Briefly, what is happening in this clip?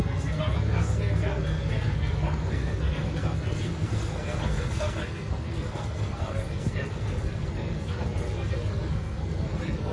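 Cabin sound of a MAN NL323F (A22) single-deck diesel bus on the move: steady low engine and drivetrain noise with road noise.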